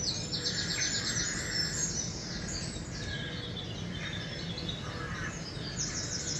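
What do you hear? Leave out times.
Birdsong played on a television's speakers from a bird video: birds singing in repeated short, rapid high trills and chirps.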